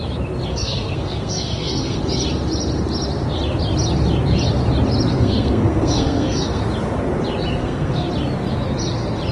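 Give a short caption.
Small birds chirping in quick repeated notes over a steady low rumble of distant traffic.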